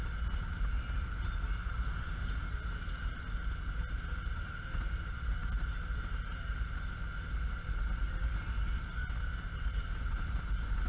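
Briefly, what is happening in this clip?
Cruiser motorcycle riding at a steady speed: a low, even engine and road rumble with wind on the microphone, and a thin steady whine above it.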